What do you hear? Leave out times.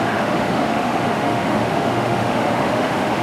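Steady rush of floodwater pouring across a road, with a low steady hum underneath.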